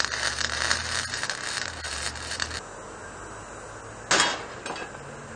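Lincoln MIG welder arc crackling steadily for about two and a half seconds as angle iron is welded, with a low hum under it. About a second and a half after the arc stops comes a single sharp metal clank with a short ring, as the steel gas cylinder knocks against the angle-iron frame.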